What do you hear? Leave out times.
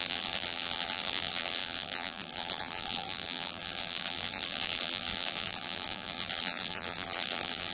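Gravity-feed compressed-air spray gun hissing steadily as it sprays two-part PU clear coat, with a few brief dips where the trigger is eased.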